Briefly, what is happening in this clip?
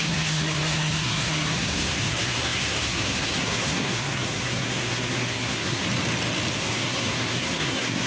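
Avro Lancaster's four Rolls-Royce Merlin piston engines running at low power as the bomber taxis, a steady deep drone.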